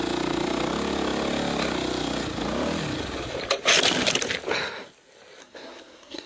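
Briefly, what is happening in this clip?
Dirt bike engine running as it climbs rocky ground.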